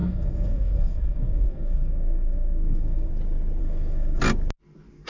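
Low, steady rumble of a car, with a sharp knock near the end, then it cuts off suddenly.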